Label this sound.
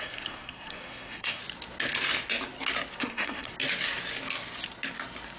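whisk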